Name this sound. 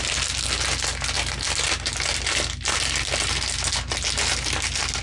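plastic bag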